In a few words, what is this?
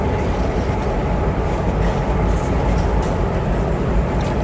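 train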